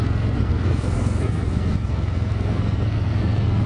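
2023 Harley-Davidson Fat Boy's V-twin engine running steadily through an aftermarket Chrome Werks exhaust, a deep, even exhaust note.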